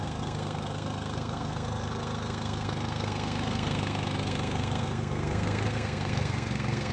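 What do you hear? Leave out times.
Small engine of a tracked swamp vehicle running steadily under load, growing louder as it crosses the water toward the listener and climbs onto the bank.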